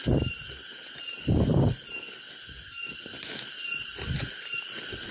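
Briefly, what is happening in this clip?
A steady, evenly pulsing high-pitched chorus of forest insects.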